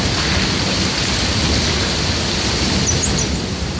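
Wind buffeting the microphone: a steady low rumble with a hiss above it. A few faint high chirps come near the end.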